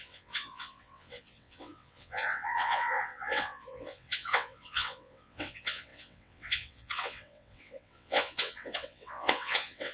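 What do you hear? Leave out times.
Close-miked eating of crispy fried frog: sharp crunches and chewing clicks spread through.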